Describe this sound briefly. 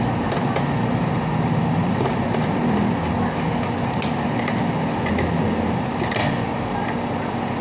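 Small metallic clicks and taps of a screwdriver and fingers working the screws of a laptop CPU heatsink.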